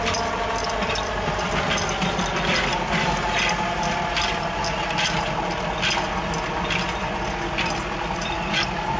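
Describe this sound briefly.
Diesel-hydraulic shunting locomotive of the Krupp-built D301 class running as it moves through the yard, its engine pitch rising and falling and growing louder as it comes closer, with a scatter of sharp clicks.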